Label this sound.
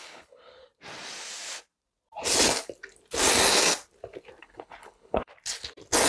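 slurping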